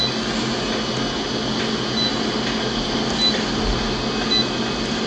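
Multifunction copier's touch panel giving short, faint high beeps every second or so as its on-screen buttons are pressed, over a steady low machine hum.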